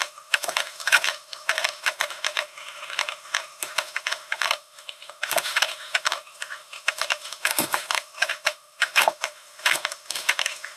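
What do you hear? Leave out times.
Soldering LED pins on a circuit board: rapid, irregular small clicks and ticks as the soldering iron tip and solder wire touch the pins, over a faint steady whine.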